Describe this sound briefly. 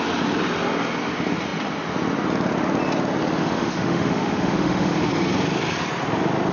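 Road traffic: the diesel engine of an approaching Fuso cargo truck running.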